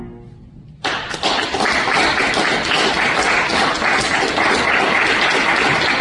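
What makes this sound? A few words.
applause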